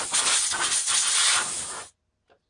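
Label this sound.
air blow gun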